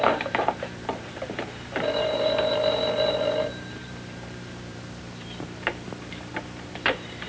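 A telephone bell ringing twice. Each ring lasts about two seconds with a rapid rattle, and the first is already sounding at the start. A few faint clicks follow.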